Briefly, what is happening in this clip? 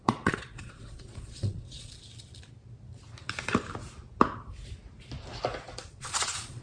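Glitter and sequins being shaken and tapped out of small plastic containers onto a tray of slime: irregular plastic clicks and taps with short rustling hisses.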